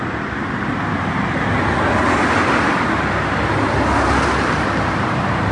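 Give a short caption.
Road traffic passing: cars going by one after another in rising and falling swells of tyre and engine noise.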